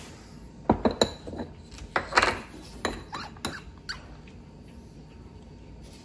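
Light clinks, taps and scrapes of a measuring spoon and salt container as salt is spooned into a Thermomix's stainless-steel mixing bowl. The sharp clicks bunch up in the first half, loudest about half a second in and again near the middle, with a single faint tap near the end.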